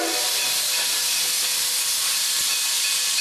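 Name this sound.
steam locomotive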